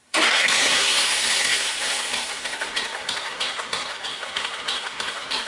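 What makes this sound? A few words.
boat engine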